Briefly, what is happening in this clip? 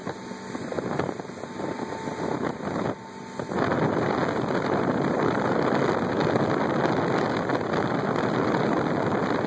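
Open-bow speedboat underway: its engine runs under the rush of wind over the microphone.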